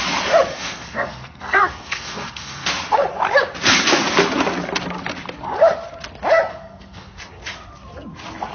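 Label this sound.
dog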